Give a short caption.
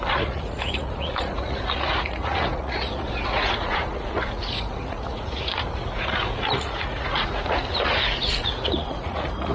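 Irregular rustling, scraping and light knocks of a black plastic nursery pot being handled and worked off a plant's root ball, with a few shuffling steps on wood-chip mulch.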